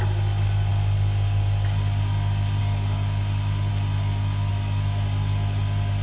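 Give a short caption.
Automatic nylon cable tie machine running with a steady low electrical hum, with a few faint clicks from wires being handled.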